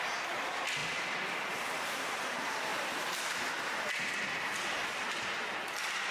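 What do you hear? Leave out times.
Ice hockey play on a rink: sticks slapping the puck and skates scraping the ice, several short sharp cracks over steady arena noise.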